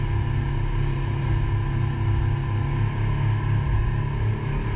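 Mercury outboard motor running steadily at speed while towing, with water rushing in the churning wake.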